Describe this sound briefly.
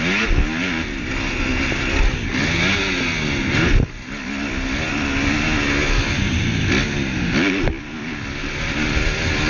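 Kawasaki KX250F four-stroke single-cylinder dirt bike engine being ridden hard around a motocross track, revving up and down repeatedly through the gears and corners, with a few sudden brief drops where the throttle is shut off.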